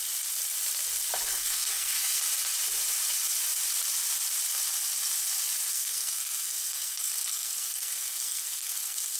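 Chopped onion and garlic sizzling steadily in hot oil in a frying pan, with a few faint clicks.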